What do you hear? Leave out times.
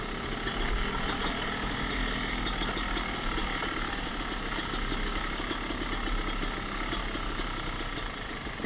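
Yamaha YZ250X two-stroke single-cylinder dirt bike engine running under changing throttle, its pitch rising and falling as it pulls.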